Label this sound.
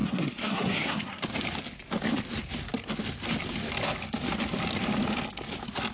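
ice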